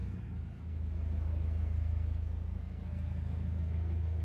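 Narrowboat's inboard diesel engine running steadily with an even low throb, picking up slightly about a second in.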